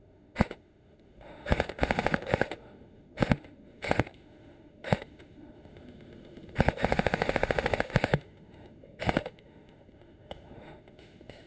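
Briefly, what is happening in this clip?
Airsoft rifle firing.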